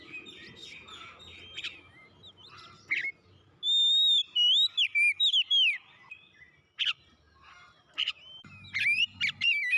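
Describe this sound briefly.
Oriental magpie-robin (kacer) singing.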